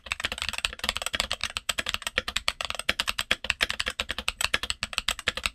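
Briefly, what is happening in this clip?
Steady fast typing on a Redragon K530 mechanical keyboard fitted with MMD Princess tactile switches and OEM-profile double-shot ABS keycaps, dampened with the tempest mod, switch pads and case felt.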